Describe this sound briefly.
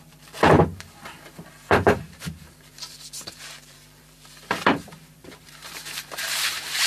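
Thin wooden boards and sheets handled on a wooden workbench: several sharp knocks as pieces are set down, with sliding and rubbing as they are shuffled against each other.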